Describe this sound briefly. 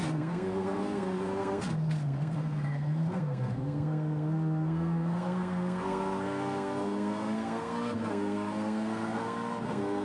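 Rallycross car's engine heard from inside its stripped, roll-caged cabin under racing load, its pitch rising and dropping again and again through gear changes and corners.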